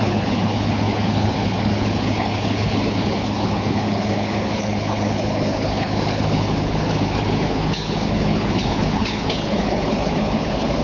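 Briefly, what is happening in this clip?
Wide sheeter and cutter machine running, its electric motor and rollers giving a steady hum and whir as the roll of sheet material feeds out.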